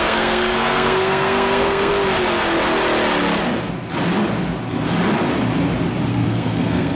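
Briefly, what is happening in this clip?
A 434-cubic-inch small-block Chevrolet V8 with a Holley carburetor and hydraulic roller cam running on an engine dyno. It runs steadily.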